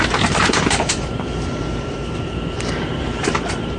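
A quick run of light clicks and taps through about the first second, thinning to a few scattered ticks over a quiet background.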